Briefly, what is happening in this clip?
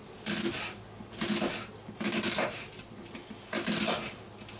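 Kitchen knife slicing an onion on a wooden chopping board.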